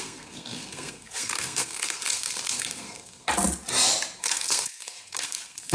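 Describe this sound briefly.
Scissors cutting into a stiff clear plastic blister pack and the plastic crackling as it is bent and pulled open. A run of irregular snips and crackles.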